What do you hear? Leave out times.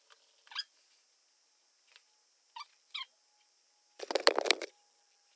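Light plastic clicks, taps and rustles as an adhesive baby cabinet lock is fitted and a cabinet door is worked against it.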